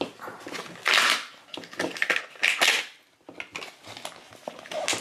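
Hands crinkling and rustling the plastic wrapping of a Cutie Mark Crew blind-bag capsule while trying to open it, in a string of short crackly rustles with two louder bursts.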